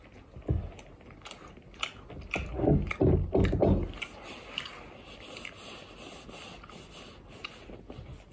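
Close-up chewing of tortellini, with a run of loud, sharp wet bites and mouth sounds about two and a half to three and a half seconds in and a smaller one about half a second in. Fainter scraping and rustling follow.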